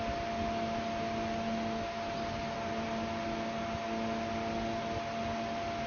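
A steady, unchanging high tone, like an electrical whine, over a constant hiss, with fainter lower tones fading in and out.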